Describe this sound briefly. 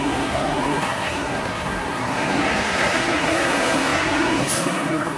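Heavy road vehicle running close by with a steady engine hum and street noise.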